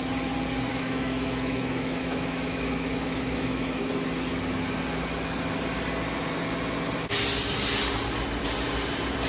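Steady hum of shop fans and ventilation, with a thin high whine that stops about seven seconds in, where a broader hiss takes over.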